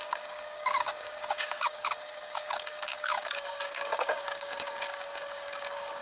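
Small handling sounds of PVC insulating tape being unrolled and wrapped around coax cable: scattered clicks and taps with a few short squeaks of tape pulling off the roll, over a faint steady hum.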